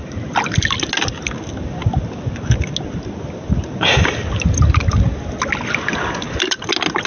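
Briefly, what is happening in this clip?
Hands splashing and dripping in shallow seawater while picking spider conchs off a seagrass bed: scattered small splashes and clicks.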